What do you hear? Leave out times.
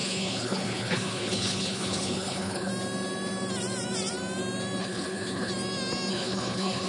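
A fly caught in a spider's web buzzing almost without a break, its pitch wavering and dipping again and again as it struggles.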